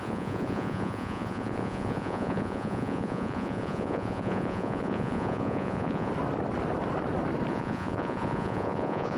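Wind noise on the microphone and road noise of a bicycle riding along asphalt, a steady rush.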